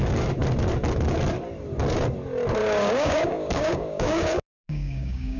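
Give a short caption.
Nissan GT-R R35's twin-turbo V6 revved hard through an HKS aftermarket exhaust, crackling and banging loudly as it spits flames from the tailpipes.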